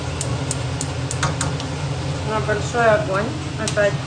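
A few light clinks of a metal spoon on a stainless-steel pot over a steady low hum, with a short stretch of speech about two and a half seconds in.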